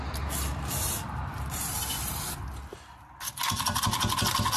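Aerosol brake cleaner spraying steadily onto a drum-brake backing plate for about three seconds. Then, louder, a hand tool scrubs and scrapes the grimy plate in quick repeated strokes.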